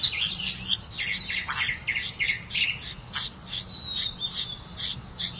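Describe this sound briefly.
Red-vented bulbul nestlings begging for food: rapid, high-pitched chirping repeated almost without pause, with a few short breaks.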